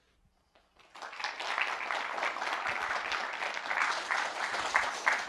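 Audience applauding, starting about a second in after a brief hush.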